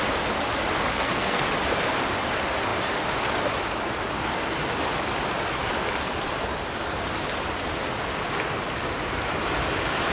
頭城鎮大里里, Yilan County - Sound of the waves
Sound of the waves, On the coast
Zoom H6 MS mic + Rode NT4